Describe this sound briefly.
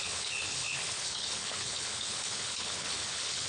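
Sun-dried beef and pandan leaves deep-frying in a wok of hot oil: a steady sizzling hiss with scattered sharp clicks from the spatula stirring against the wok.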